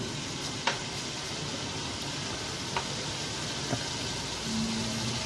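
Ground beef and sliced button mushrooms sizzling steadily in a large aluminium pot, with a couple of light clicks.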